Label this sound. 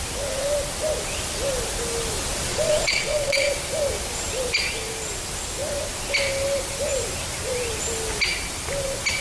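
woodpecker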